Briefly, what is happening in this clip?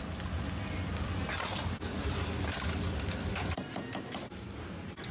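Chicken skewers sizzling and crackling over a charcoal grill, with a low steady hum underneath.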